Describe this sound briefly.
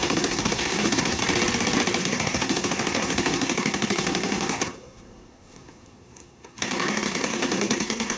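Plastic card slapping against the spokes of a spinning bicycle rear wheel, held in a cut-down Coca-Cola bottle rigged as a fake exhaust. It makes a fast, even rattle meant to sound like a motorbike.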